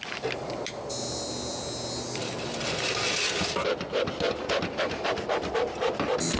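A few sharp clicks, as of a plastic belt buckle snapping shut, then a bee smoker's bellows pumped in rapid, even puffs, about four a second, pushing smoke out of the pine-straw-filled smoker.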